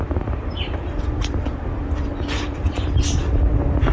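A few faint, short bird chirps over a steady low background rumble, with a single sharp click about one and a half seconds in.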